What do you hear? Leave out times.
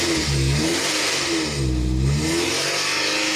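Freshly rebuilt 16-valve four-cylinder engine of a Mk2 VW Golf GTI, running just after its first start: engine speed rises and falls several times.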